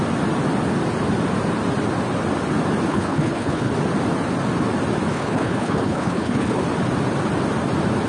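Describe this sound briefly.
Steady rush of water pouring over a concrete dam spillway and churning in the strong current below it.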